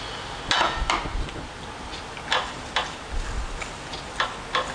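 Metal spoon clicking and scraping against a plastic tub and a ceramic bowl as tahini is scooped and spread over hummus: irregular sharp clicks, the loudest two about a second in.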